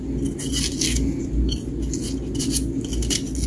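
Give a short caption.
A kitchen knife slicing through a red bell pepper held in the hand.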